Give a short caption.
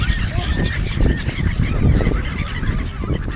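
A flock of black-headed gulls calling over one another in many short, harsh cries.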